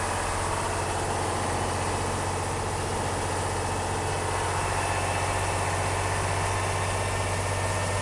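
Praga V3S truck's air-cooled six-cylinder diesel engine running steadily, heard from inside the cab.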